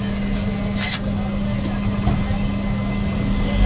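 Band saw running steadily with a constant hum, its blade cutting through pieces of fish twice, about a second in and again near the end, each cut a brief high scraping sound.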